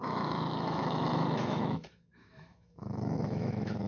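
Small dog growling twice in long, low, rumbling stretches, the first about two seconds long and the second starting about three seconds in, while guarding her treats from a reaching hand.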